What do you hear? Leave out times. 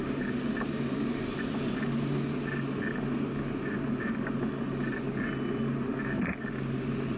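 Steady riding noise of a bicycle on a smooth paved path at about 15 km/h: wind over the camera microphone and tyre rolling noise.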